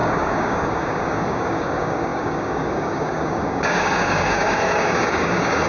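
Steady jet engine noise of Japan Airlines airliners on final approach to land. About three and a half seconds in, the noise jumps abruptly louder and brighter as a second, smaller regional jet takes over.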